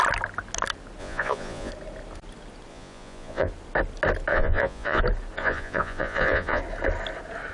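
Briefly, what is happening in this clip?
Underwater handling noise: clusters of sharp clicks, knocks and short scrapes through a waterproof camera housing as a spearfisherman grapples with an octopus and his speargun on the rocks.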